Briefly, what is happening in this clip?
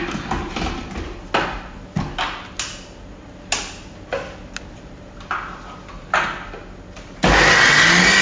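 Scattered knocks and clatter of food and a blender jar being handled at the counter.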